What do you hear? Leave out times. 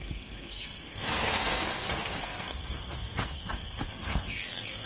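Rainforest ambience: a steady high insect drone with many short, falling bird chirps.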